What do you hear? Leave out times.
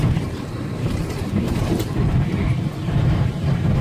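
Pickup truck cab interior while driving over a dirt forest road: a steady low engine and tyre rumble, with a few short knocks and rattles from the rough road.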